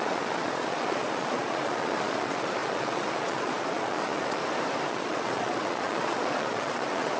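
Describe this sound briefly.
River rapids, whitewater running over rocks: a steady, unbroken rush of water.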